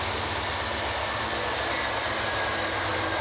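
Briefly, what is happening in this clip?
Diesel freight locomotive rolling slowly past at close range, its engine running with a steady low throb and a thin high tone over it.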